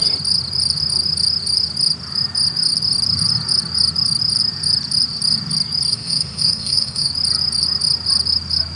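Meadow insects stridulating: a steady, high cricket-like chirping that pulses evenly several times a second without a break.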